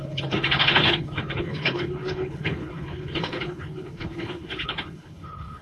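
Footsteps crunching on dry, stony soil, heard as bunches of rapid clicks that thin out after about five seconds. A faint short beep repeats about twice a second from a machine's reversing alarm, clearest in the second half.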